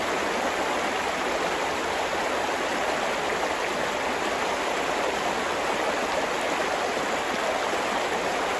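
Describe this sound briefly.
Flowing stream water, a steady even rush with no change throughout.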